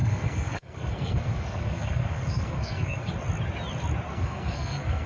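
Low, gusty wind rumble on the microphone, with a few faint high bird chirps and whistles in the middle. The sound cuts out for a moment twice.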